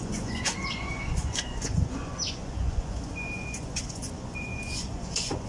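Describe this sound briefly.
Birds chirping.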